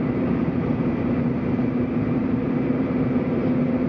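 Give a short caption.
Scania DC09 9.0-litre five-cylinder diesel of a Scania N230UB bus running steadily with its engine cooling fans on: an even drone with a thin, steady high tone above it.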